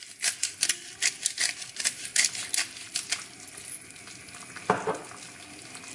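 Pepper being dusted over chicken pieces in a wok: a run of quick, crisp clicks, about four or five a second, that stops about three seconds in. After that the chicken simmers in its reducing broth with a soft, steady sizzle.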